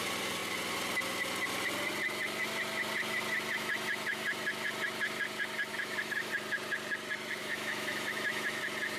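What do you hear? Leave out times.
Craftsman riding lawn mower's engine running hard under load while its rear tires spin in place in a burnout, the mower held by a chain.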